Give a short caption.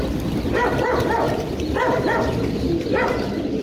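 Domestic pigeons cooing.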